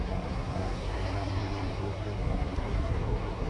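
Motorcycle engine running at a steady pace while riding in traffic, with a constant hum of engine tones under wind and road noise.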